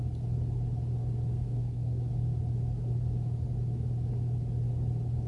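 A steady low background hum, even throughout, with no other distinct sound.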